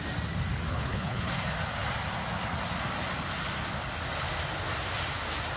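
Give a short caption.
Lockheed C-5M Super Galaxy's four General Electric F138 (CF6-80C2) turbofan engines running loud as the jet rolls out on the runway after touchdown.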